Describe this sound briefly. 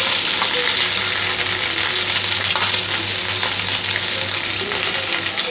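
Hot oil sizzling and crackling steadily in a pan as spoonfuls of frothy egg batter foam fry in it, with many fine pops.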